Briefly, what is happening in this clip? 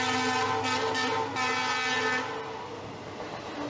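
Express train passing at speed.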